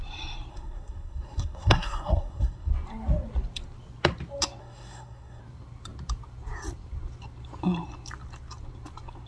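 Close-up chewing and mouth sounds of a person eating gumbo and rice, with a few sharp clicks scattered through.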